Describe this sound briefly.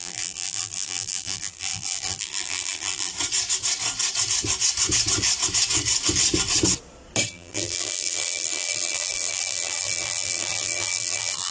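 Hand sanding of an old Mini Cooper aluminium alloy wheel: an abrasive pad and sandpaper are rubbed back and forth over the metal in quick rasping strokes, with a few brief breaks.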